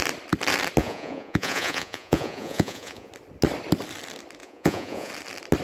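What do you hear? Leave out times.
25-shot, 20 mm firework cake firing.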